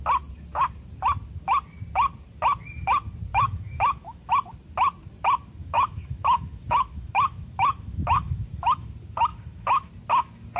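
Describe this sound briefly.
White-breasted waterhen calling.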